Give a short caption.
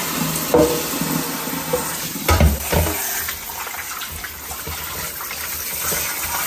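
Kitchen tap running water into a glass bowl of raw goat meat in the sink as the meat is rinsed. Several sharp knocks are heard.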